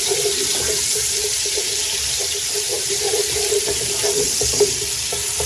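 Sliced onions sizzling in hot oil in a pan, frying toward light brown, with a steady hiss. A wooden spoon stirs them, scraping and knocking against the pan in short irregular strokes.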